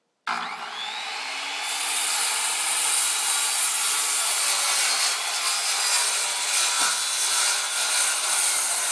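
A 10-inch Bigfoot Skilsaw circular saw starts abruptly about half a second in and saws through a 16-inch wooden I-joist with an OSB web for about nine seconds. Near the end the trigger is released and the blade spins down.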